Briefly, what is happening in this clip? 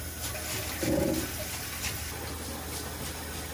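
Tap water running into a stainless steel sink while rice is washed by hand in a metal pot, with a few sharp knocks.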